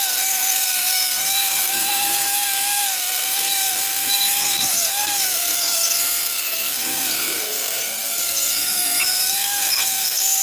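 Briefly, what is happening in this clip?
Makita angle grinder running with an abrasive wheel pressed against a rusty steel air-compressor tank, scouring off rust and paint. A steady motor whine wavers slightly in pitch as the pressure on the wheel changes.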